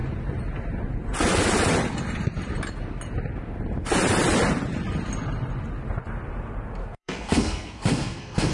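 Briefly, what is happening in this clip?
Anti-aircraft autocannon firing.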